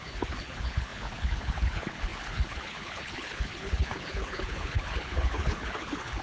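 Steady hiss of a flowing stream, with irregular low thumps from footsteps on paving and from the phone being handled while walking.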